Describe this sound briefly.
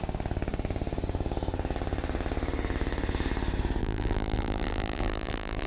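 Airbus AS 332L Super Puma twin-turbine helicopter passing close by.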